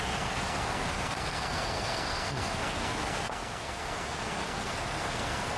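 Steady outdoor background hiss with no clear source. A faint high whistle lasts about a second near one and a half seconds in, and a single sharp click comes about three seconds in, after which the hiss is a little softer.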